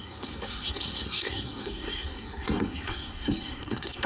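Socket ratchet wrench clicking in short irregular runs as it loosens the tight 13 mm oil filter cap bolt, with a few sharper metallic knocks and a quick run of clicks near the end.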